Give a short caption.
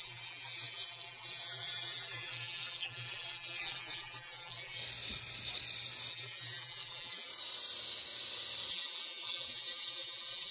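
Soldering torch flame hissing steadily and high-pitched while it heats copper refrigerant line joints at a condenser's service valve.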